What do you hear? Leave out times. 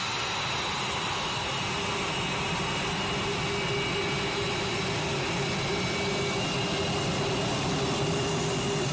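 Lockheed Martin F-22 Raptor's twin Pratt & Whitney F119 turbofan engines running at low taxi power.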